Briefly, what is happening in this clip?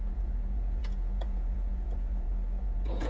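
Electric domestic sewing machine stitching a seam through quilting cotton, a fast, even needle rattle.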